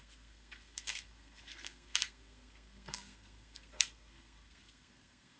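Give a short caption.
Masking tape being laid and pressed onto a terry-cloth towel.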